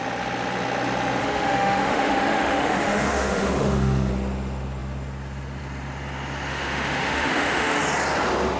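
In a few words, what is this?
passing bus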